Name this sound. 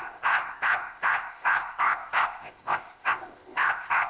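dog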